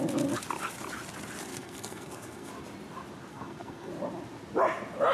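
Dogs at play: a short dog vocal sound at the start, then a dog barking twice, about half a second apart, near the end.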